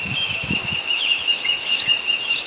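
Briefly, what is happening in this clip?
Osprey calling.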